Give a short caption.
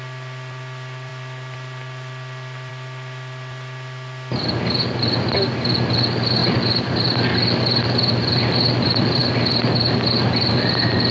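A faint steady electrical hum.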